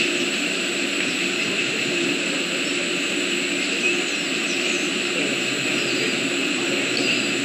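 Steady outdoor insect chorus at a summer pond, with a few faint, short high chirps over it.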